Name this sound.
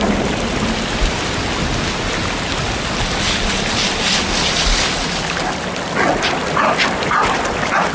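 wolf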